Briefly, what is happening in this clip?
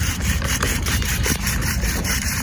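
PSKook bow drill being worked: the bow sawing back and forth to spin the wooden spindle against the hearth board, a quick, even rubbing of wood on wood.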